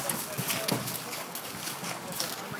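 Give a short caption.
Indistinct voices of people talking at the water's edge, with scattered short knocks and crunches as an aluminum canoe is pushed off the gravel bank into the river.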